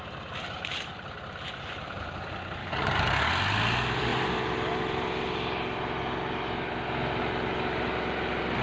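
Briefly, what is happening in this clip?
Diesel engines of two Fiat tractors, a 640 and a 480, chained together in a tug-of-war and running hard under load.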